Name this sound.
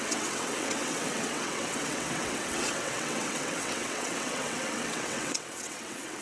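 machine noise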